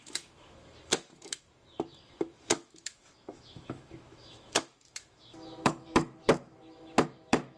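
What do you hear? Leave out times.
Hand-squeezed manual staple gun driving staples into thin plywood box edges, one sharp snap per staple.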